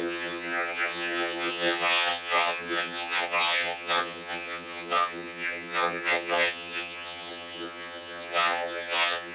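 A metal slotted spoon scraping and knocking against a nonstick pan as a thick curry is stirred, a dozen or so sharp scrapes and clicks over a soft steady hiss of the sauce simmering. It fades out just before the end.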